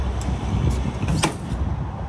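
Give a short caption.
Stainless steel pontoon boarding ladder being folded up by hand, its metal tubes giving a couple of sharp clanks.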